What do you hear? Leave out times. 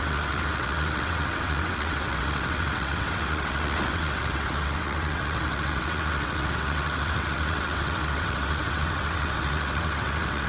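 A diesel passenger train standing at a platform with its engines idling.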